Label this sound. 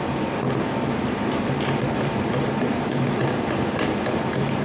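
screwdriver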